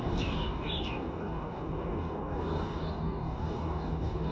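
Small birds chirping: a quick run of short chirps in the first second, then a few fainter chirps later, over a steady low outdoor rumble.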